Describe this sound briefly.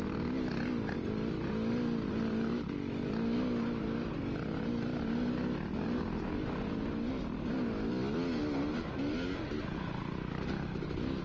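KTM 250 XC dirt bike engine under way on the trail, revving up and down continuously as the throttle is opened and closed.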